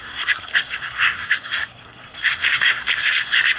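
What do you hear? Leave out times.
Mallard ducks.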